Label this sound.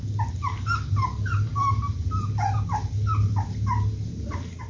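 puppy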